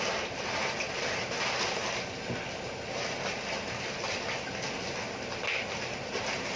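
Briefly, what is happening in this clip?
Pork adobo simmering in a lidded skillet: an uneven sizzling, bubbling hiss that swells and fades, with three sharp pops along the way.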